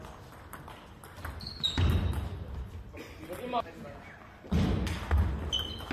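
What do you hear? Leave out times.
Table tennis ball clicking back and forth between bats and table in rallies, echoing around the sports hall, with a few short high squeaks. People's voices rise loudly a couple of times.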